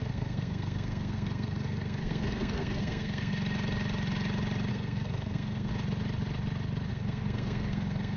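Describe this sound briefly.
Small gyrocopter's engine and pusher propeller running as it taxis. The engine note rises and falls several times.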